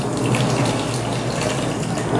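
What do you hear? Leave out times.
Blended carrot, apple and lemon juice poured from a blender jar through a strainer into a plastic jug: a steady, faint pouring and trickling of liquid.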